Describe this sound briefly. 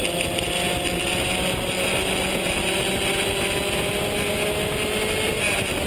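Onboard sound of a vintage open-wheel race car's engine under way at racing speed.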